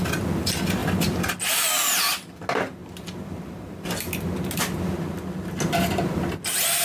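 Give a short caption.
Cordless drill driving 1 5/8-inch star-head deck screws into plywood framing.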